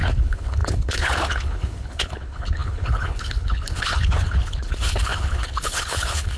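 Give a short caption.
Dogs (German Shorthaired Pointers) wading and splashing through shallow water in irregular sloshing steps.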